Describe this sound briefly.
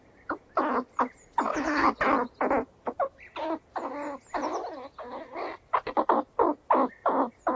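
Squirrel chattering.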